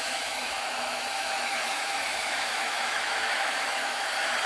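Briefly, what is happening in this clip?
Steady rushing hiss of industrial machinery running, like a blower, with a faint steady hum-like tone under it.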